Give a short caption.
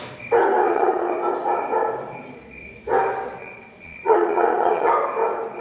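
Three loud, drawn-out vocal cries, the first the longest, over a steady high-pitched whine.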